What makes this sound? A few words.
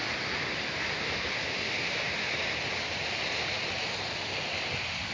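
waterfall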